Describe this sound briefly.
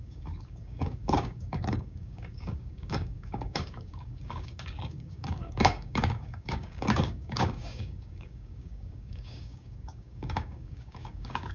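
German shorthaired pointer chewing and gnawing on an air-dried whole pig foot with the hair on: irregular crunching and cracking of dried skin and bone.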